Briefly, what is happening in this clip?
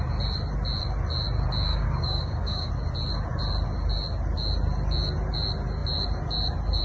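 A cricket chirping at night.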